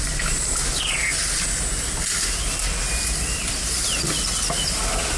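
Wild birds chirping in the bush, short scattered falling chirps, over a low steady hum. A single sharp snap about two seconds in.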